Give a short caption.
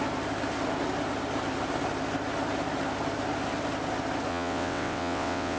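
River boat under way: its engine runs with a steady drone, mixed with the constant rush of water along the hull.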